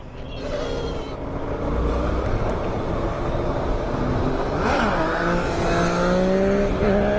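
Sport motorcycle engines accelerating hard away from a stop, the engine pitch climbing steadily, with wind rushing over the helmet microphone.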